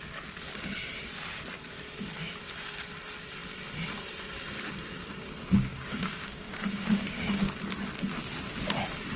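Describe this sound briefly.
Wood fire of stacked logs with green pine boughs laid on top, crackling and hissing as it catches.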